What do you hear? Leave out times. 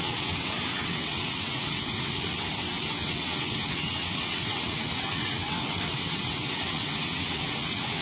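Steady, loud rushing of water and rain as the floodwater churns.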